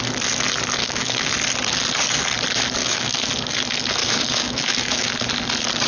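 Clear plastic packaging bag crinkling and crackling continuously as it is handled and pulled open by hand.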